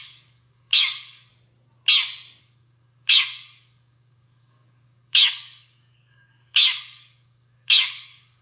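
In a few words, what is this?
shrike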